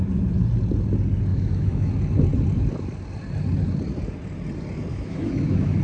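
Car engine rumbling low as a car drives off the lot. The sound fades about halfway through, and engine noise builds again near the end.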